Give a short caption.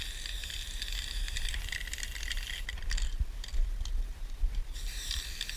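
Aerosol spray-paint can hissing in long sprays, cutting off a few times when the nozzle is released.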